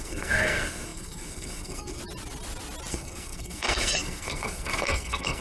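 Mostly quiet room with a few brief clicks and scrapes about four seconds in and again around five seconds, the first the loudest: paint brushes and painting supplies being handled.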